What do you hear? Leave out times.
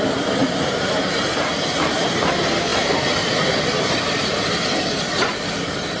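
A 750 mm narrow-gauge steam tram train running, heard as steady rail and running noise.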